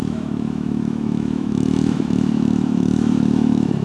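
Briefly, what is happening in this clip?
Baja Warrior mini bike's 196cc single-cylinder engine running under throttle as the bike rides up and past, growing louder as it comes closer.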